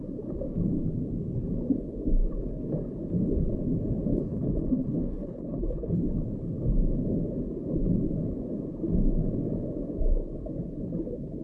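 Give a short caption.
Muffled underwater sound picked up by an underwater camera under lake ice: a dull, low rumble and gurgle that swells and fades irregularly.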